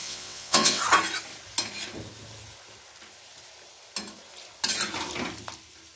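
Long metal spatula stirring and scraping potato curry around a metal kadai, several scrapes and knocks against the pan over a faint sizzle of the curry cooking after water was added.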